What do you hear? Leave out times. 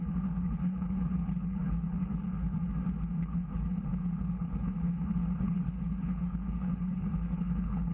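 Steady wind rush and tyre noise of a road bicycle riding at speed, picked up by a camera mounted on the bike, with a constant low drone.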